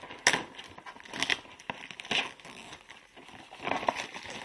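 Clear plastic shrink-wrap crinkling in about four bursts as it is torn open and pulled off a cardboard box.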